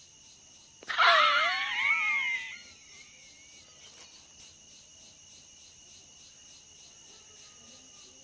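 A loud, wavering scream lasting under two seconds, about a second in, then steady faint cricket chirring.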